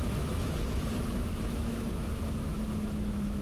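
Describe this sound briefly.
A cat yowling in long drawn-out calls inside a moving car, the pitch sliding slowly up and down with only brief breaks, over steady road rumble.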